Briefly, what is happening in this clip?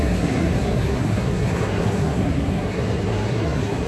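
Autorack freight cars of a CSX train rolling past at steady speed, a continuous rumble and clatter of steel wheels on the rails.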